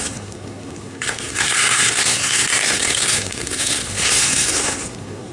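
Bubble-wrap packaging crinkling and rustling as it is handled and unwrapped, for about three seconds from about a second in.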